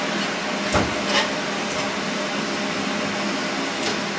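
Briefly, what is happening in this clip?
A steady mechanical hum from a fan-like machine in a garage, with a few sharp knocks of tools being handled.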